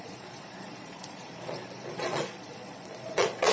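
Oil crackling faintly in a frying pan of shallots, dried red chillies and urad dal, with a brief rustle about one and a half seconds in and two sharp knocks near the end, the loudest sounds.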